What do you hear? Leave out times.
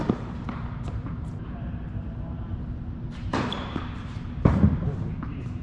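Tennis ball struck by racquets and bouncing on an indoor hard court during a rally: a series of sharp pops and bounces echoing in a large hall.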